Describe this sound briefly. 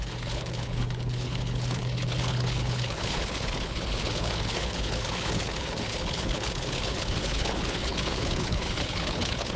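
Heavy rain pelting the car's windshield and roof, heard from inside the cabin as a dense, steady patter.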